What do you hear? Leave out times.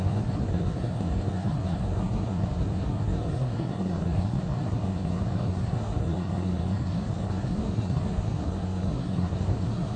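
Boeing 747's four jet engines rumbling as the airliner rolls out on a wet runway after landing.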